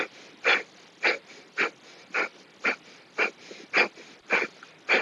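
Breath of fire: short, forceful exhalations snapped out through the nose, just under two a second and evenly paced, each a brief puff of air pushed out by pulling the navel toward the spine.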